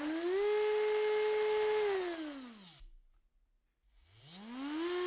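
Rebuilt CrawlMaster Sport brushed RC motor spinning up on throttle with a rising whine, holding speed, then winding down about two and a half seconds in. A second later it spins up again the other way, in reverse, and holds a slightly lower pitch. The faster, higher-pitched forward run shows the 12 degrees of timing advance is set for forward rotation.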